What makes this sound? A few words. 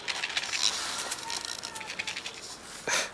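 zipper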